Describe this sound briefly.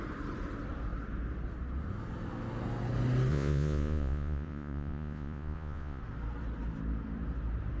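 City street traffic: a steady rumble of cars.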